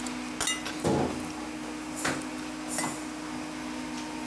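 A metal fork clinks against a ceramic plate about four times, the loudest about a second in, as fresh fettuccine is twirled into a nest. A steady low hum runs underneath.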